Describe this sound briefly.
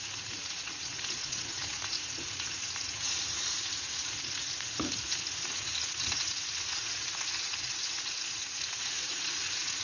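Marinated chicken pieces sizzling as they shallow-fry in a little oil in a frying pan, with fine spitting crackles.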